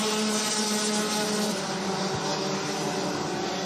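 Rotax Max DD2 kart engines, 125 cc two-strokes, running at racing speed as several karts go past, a steady engine note.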